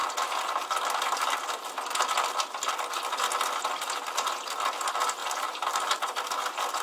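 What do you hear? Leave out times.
Water trickling out of a downspout and splashing onto wet paving, heard as a steady, dense crackle of small splashes with no low rumble.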